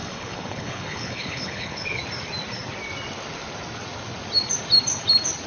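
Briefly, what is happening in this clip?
Mountain river rapids rushing steadily over rocks.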